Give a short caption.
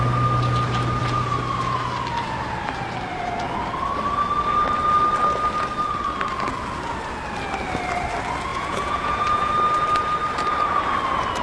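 Police siren wailing.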